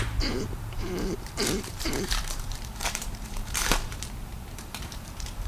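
Foil wrapper of an Upper Deck SPX hockey card pack being torn open and crinkled by hand: faint short tearing and crinkling rustles, the loudest about one and a half and three and a half seconds in.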